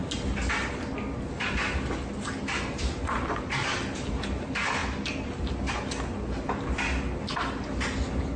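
Close-up eating sounds of a person chewing seafood boil: irregular wet smacks and clicks, a couple a second, with no talking.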